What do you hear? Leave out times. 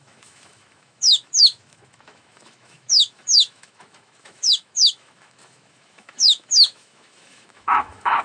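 A run of different animal calls in turn.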